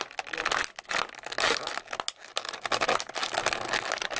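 Clear plastic blister tray crinkling and crackling as fingers press and pry a die-cast figure loose from it, with irregular sharp snaps and clicks of the plastic.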